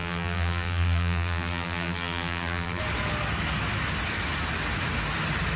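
Steady low rumble and road noise of a moving vehicle, swelling briefly about half a second in.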